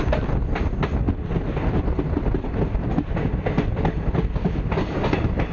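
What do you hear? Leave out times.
Kanchankanya Express passenger train running at speed: a loud, steady rumble of wheels on the rails with rapid clacking and knocking, and a few brief high squeals.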